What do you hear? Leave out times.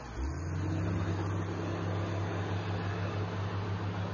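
Diesel engines of a crawler bulldozer and a hydraulic excavator running steadily as they push and dig soil.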